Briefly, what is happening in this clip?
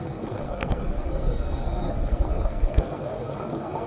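Underwater sound heard through a GoPro HD2's waterproof housing.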